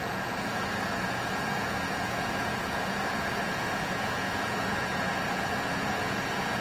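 Handheld heat gun blowing on high, together with a ceramic space heater and the cooling fan of a portable power station carrying about 2,800 watts. The sound is a steady rush of air with a faint high whine.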